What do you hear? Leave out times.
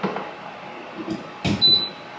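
Light knocks and clicks of things being moved and handled on a kitchen counter.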